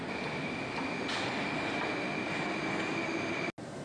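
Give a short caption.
Moscow Metro station din.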